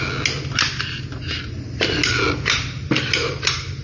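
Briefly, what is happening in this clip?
Manual caulk gun laying beads of adhesive, its trigger and plunger rod clicking sharply with each squeeze.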